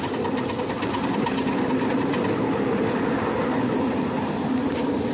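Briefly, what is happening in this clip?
Ride-on live-steam miniature train running: a steady rumble of the cars rolling on the track mixed with steam hiss.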